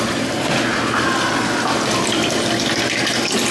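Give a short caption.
A pan of thickening gravy simmering and being stirred over a steady fan hum.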